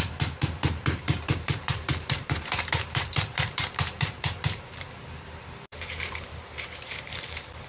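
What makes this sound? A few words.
cookie crushing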